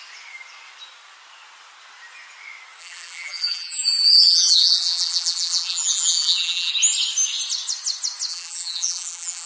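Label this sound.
bird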